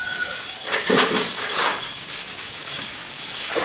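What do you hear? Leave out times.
Foam sponge rubbing black wall paint onto a concrete pillar.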